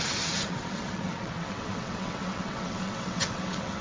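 Red-hot knife blade hissing as it is quenched for zone hardening, the hiss cutting off sharply about half a second in. Then a steady low hum with a single sharp metallic click a little after three seconds.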